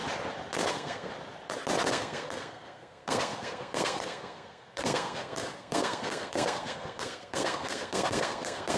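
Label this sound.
firework battery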